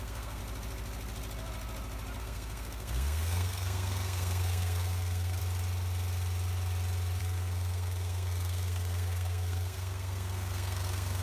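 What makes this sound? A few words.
engine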